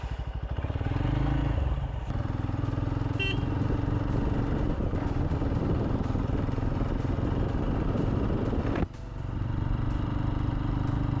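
Motorcycle engine ticking over, then pulling away about half a second in and running steadily as the bike rides along. About nine seconds in there is a sharp click and a brief drop in the engine sound before it picks up again.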